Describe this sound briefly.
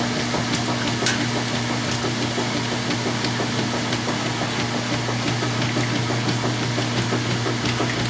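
Whirlpool-built direct drive washer in high-speed agitation during the rinse: a steady motor hum under water and towels sloshing with each stroke of the agitator.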